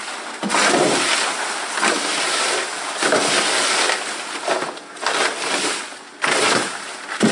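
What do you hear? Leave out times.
Hay bedding and chicken droppings being scraped and pushed across a chicken coop floor with a long-handled tool, a rustling, scraping noise.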